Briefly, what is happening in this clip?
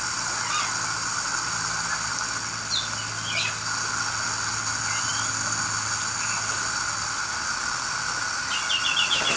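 Garden hose spray hissing steadily over foliage.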